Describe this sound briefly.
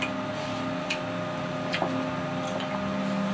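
Steady background hum with a few faint clicks and smacks from chewing on fried chicken.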